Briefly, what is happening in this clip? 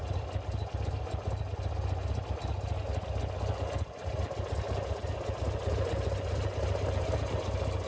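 Buell XB9S Lightning's air-cooled 45-degree V-twin engine idling steadily, with no revving.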